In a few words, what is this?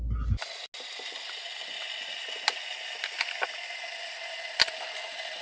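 faucet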